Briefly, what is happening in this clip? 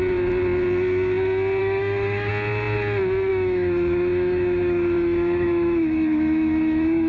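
Onboard sound of a Kawasaki ZX-6R 636's inline-four engine at racing revs, held high.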